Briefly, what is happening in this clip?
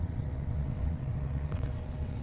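Steady low road and tyre rumble inside a delivery van's cab as it drives slowly, with a faint steady whine underneath and a couple of light clicks.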